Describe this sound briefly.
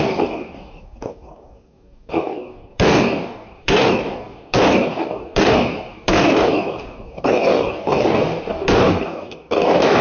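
Pistol shots fired in quick pairs and short strings, about thirty in all.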